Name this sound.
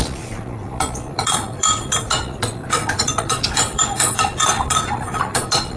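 spoon stirring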